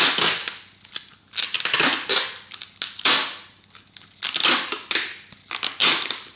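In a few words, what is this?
duct tape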